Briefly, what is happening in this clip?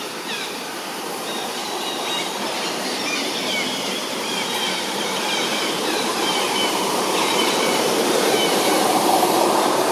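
Motor traffic passing.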